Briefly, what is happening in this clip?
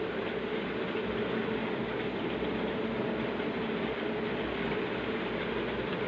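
CNC router machining melamine-faced particleboard panels, a loud steady mechanical noise of the spindle cutting with the machine running.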